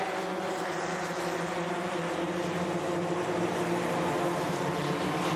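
Several Formula Ford 1600 racing cars running through a corner, their four-cylinder Ford Kent engines sounding together as a loud, steady mix of engine notes. Near the end one note shifts in pitch as a car passes close.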